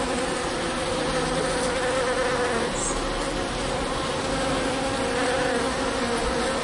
Bees in a bush
Recorded on a Zoom H2N in 4-channel "surround" configuration, wedged carefully into a bush which attracts a lot of bees and other insects for its pollen. Listen out for the bumble bee fly-past at 2m15s!